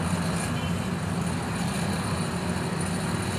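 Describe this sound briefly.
Steady low engine hum over outdoor background noise, without distinct events.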